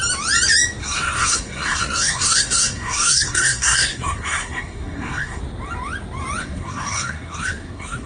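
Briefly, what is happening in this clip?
Young butcherbirds begging for food.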